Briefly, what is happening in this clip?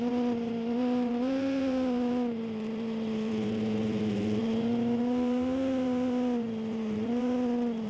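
A racing quadcopter's brushless motors and three-blade propellers whine as the pilot works the throttle, the pitch swinging up and down.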